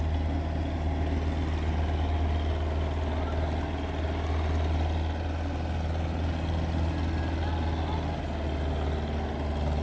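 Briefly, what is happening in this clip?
Farm tractor's diesel engine running under load as it pulls a trolley heaped with sugarcane, a steady deep drone.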